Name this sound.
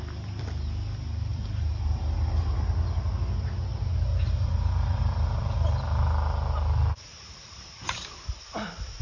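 wiffle ball bat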